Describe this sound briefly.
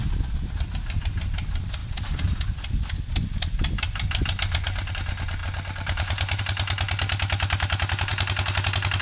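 Single-cylinder diesel engine of a Kubota two-wheel walking tractor running with a rapid, steady knocking beat as it pulls a trailer across the field, growing louder as it comes near.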